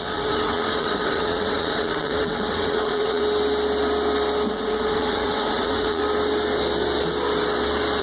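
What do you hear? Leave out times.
Wet vacuums running steadily, sucking up floodwater.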